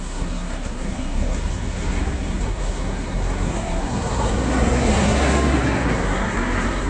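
A car passing on the street: a rush of tyre and engine noise that swells to a peak about four and a half to five and a half seconds in, then fades.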